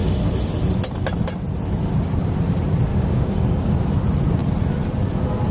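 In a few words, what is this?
spatula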